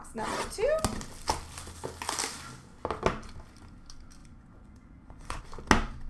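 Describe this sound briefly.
Hands handling trading-card boxes and a hard plastic card case on a glass counter: a string of sharp clicks and knocks, with crinkling of packaging in between.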